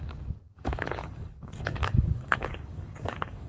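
Irregular footsteps crunching on snow-crusted lake ice.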